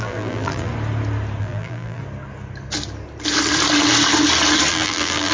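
Liquid soaking solution poured from a plastic bucket onto rice seed in another plastic bucket, a steady gushing splash that starts about three and a half seconds in, to submerge the seed for soaking.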